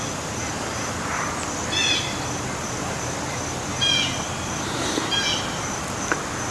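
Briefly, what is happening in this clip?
Insects chirping: a steady, fast-pulsed high trill.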